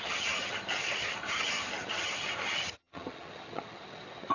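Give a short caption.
Metal work on a bare cast-iron engine block: a run of sharp, ringing metallic clinks and knocks.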